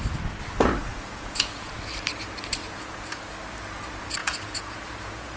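2.5 mm knitting needles clicking lightly and yarn being handled while stitches are cast on, in scattered short clicks, with a dull thump about half a second in.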